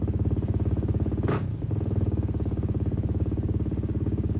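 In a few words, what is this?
dirt bike engine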